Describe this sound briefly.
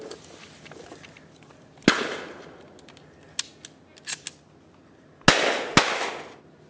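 Shotgun shots fired at birds overhead, about a dozen sharp blasts in irregular groups, each with a short ringing tail.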